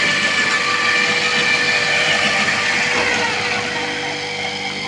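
Motor drive of an electric hose reel running with a steady whine as it winds the spray hose, then slowing with a falling pitch about three seconds in.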